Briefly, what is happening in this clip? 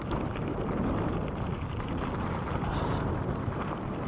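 Wind rushing over the microphone with the rattle and clatter of a mountain bike riding fast downhill over a rocky trail, with many small knocks as the wheels hit stones.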